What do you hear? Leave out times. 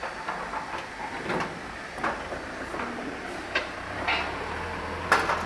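Clicks and knocks of the front panel door of a screw air compressor's metal cabinet being unlatched and swung open.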